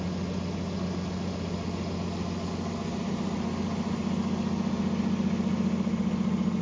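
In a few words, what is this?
vehicle engine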